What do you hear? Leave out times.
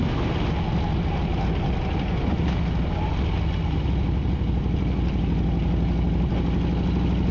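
Harley-Davidson V-twin motorcycle engine running while the bike is ridden. The engine note eases off and picks up again a couple of times.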